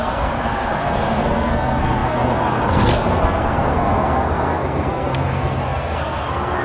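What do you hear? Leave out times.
Fezzari La Sal Peak mountain bike ridden down a rough dirt trail: a steady rush of wind on the handlebar camera's microphone mixed with tyre and frame rattle, and a few sharper knocks over bumps.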